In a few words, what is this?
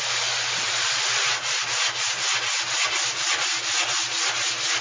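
sanding block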